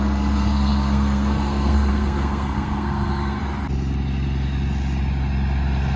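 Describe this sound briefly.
Heavy diesel trucks and other traffic driving past, engines droning steadily.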